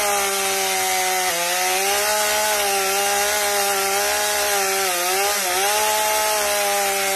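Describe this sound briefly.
Stihl MS250 two-stroke chainsaw.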